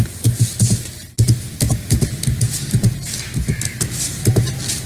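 Computer keyboard being typed on: a run of quick, irregular keystrokes.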